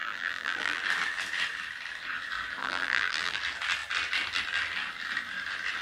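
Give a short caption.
Battery-powered rolling ball toy with a toy bunny inside, its small gear motor whirring and clicking steadily as the ball moves across a hardwood floor.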